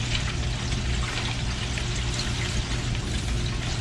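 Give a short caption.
Hydronic circulator pumps running with a steady hum while water and trapped air gurgle and trickle through the boiler piping as the system is purged of air.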